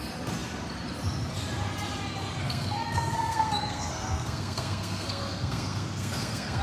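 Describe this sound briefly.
Volleyball being hit and bouncing on a gym floor, a scattering of sharp impacts, amid players' voices and calls in a large hall.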